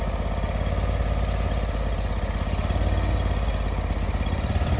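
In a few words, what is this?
stump grinder engine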